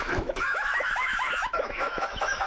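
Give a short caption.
Rapid, laugh-like cackling.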